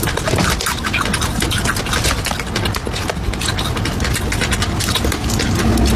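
Close-miked eating of cooked hermit crab: a dense, irregular run of sharp crackles and clicks as the shell is bitten and pulled apart, with wet sucking mouth sounds.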